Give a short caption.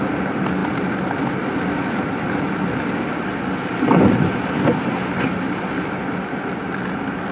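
Car driving slowly, heard from inside the cabin as a steady running noise. Scattered light ticks run through it.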